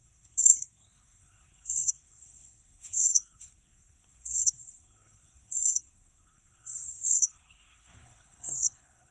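A small songbird calling: a thin, very high note that rises and falls quickly, repeated eight times at an even pace of about one every second and a quarter.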